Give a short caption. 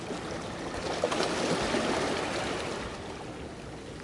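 Sea waves washing and splashing among concrete tetrapod breakwater blocks, swelling into four louder surges.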